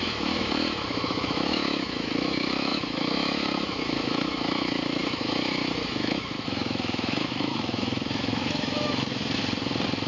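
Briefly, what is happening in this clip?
Enduro dirt bike engines running along a rough trail, the nearest bike loud and close with its revs rising and falling.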